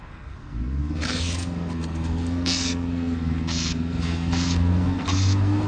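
A steady, low engine rumble from a motor vehicle, starting about a second in, with a few short hissing noises over it.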